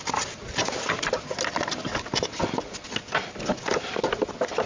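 Plastic upper timing belt cover of a Honda D17A engine being handled and worked into place by hand: irregular light clicks and knocks of plastic against the engine, the loudest a little before four seconds in.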